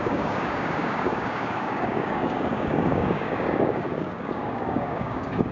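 Ferrari SF-23 Formula 1 car's 1.6-litre V6 turbo-hybrid engine heard at a distance, running steadily around the circuit as a drone-like noise, with wind on the microphone.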